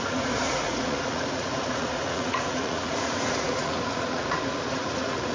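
Chicken curry boiling fast in a stainless steel wok, stirred with a wooden spatula, with two light clinks of the spatula against the pan about two and a half and four and a half seconds in.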